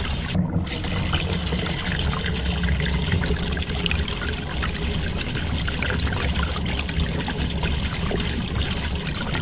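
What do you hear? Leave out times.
Water running steadily from a hose pipe and splashing onto a dry dirt road to settle the dust.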